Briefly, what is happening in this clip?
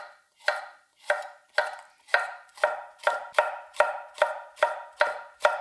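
A gyuto slicing a green bell pepper into strips on an end-grain wooden cutting board.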